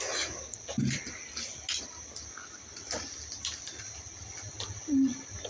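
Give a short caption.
Close-up eating sounds of poori being chewed by hand: wet chewing and lip smacks with many small scattered clicks, over a faint steady high whine.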